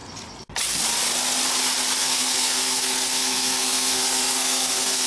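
Battery-powered electric pressure washer spraying a brick wall, a loud steady hiss of water jet with a steady hum from its pump motor underneath, starting abruptly about half a second in; it is running at its regular, non-boost setting.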